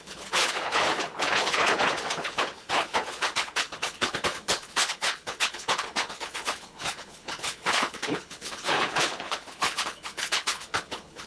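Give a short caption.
Thin polyethylene sheeting crinkling and rustling in quick, irregular crackles as it is spread out and stepped on.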